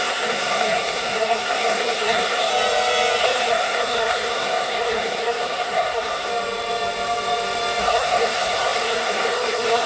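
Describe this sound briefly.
A 250-size racing quadcopter's four Emax MT2204 2300KV brushless motors with Gemfan 5x3 three-blade props, whining steadily in flight. The pitch wavers up and down a little as the throttle changes.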